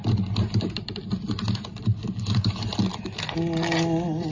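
A quick, irregular run of small plastic clicks and taps as a Mini Brands plastic capsule ball and its packaging are handled and opened. Near the end a man's voice hums a low, wavering note.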